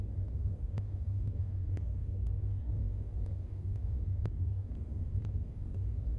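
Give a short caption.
A steady low rumble with faint clicks here and there.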